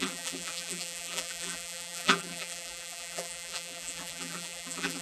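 Sliced onions and freshly added chopped garlic sizzling in hot oil in a pot, sautéing, with steady hiss, small scattered crackles and one sharper click about two seconds in.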